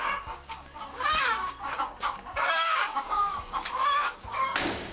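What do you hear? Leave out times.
Domestic hens calling loudly over and over in alarm at being held upside down by the legs.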